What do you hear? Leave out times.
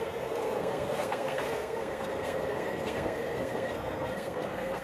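SuperVia Série 400 electric multiple-unit train running along the line, with the rumble of wheels on rail and a steady whine that climbs slowly in pitch as it gathers speed.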